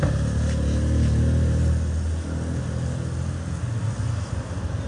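A motor vehicle engine running at low revs nearby, a low steady hum. It is loudest for the first couple of seconds, then fades.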